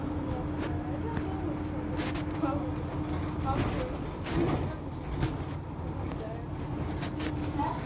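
Mercedes-Benz Citaro C2 hybrid city bus standing at a stop with its diesel engine idling: a steady low hum with a held tone that drops out for a couple of seconds midway. A few sharp clicks sound through it.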